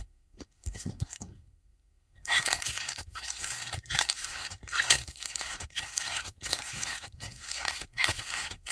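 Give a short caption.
Foam-bead slime (floam) squeezed and pressed by hand, the tiny foam beads crunching and crackling in dense runs.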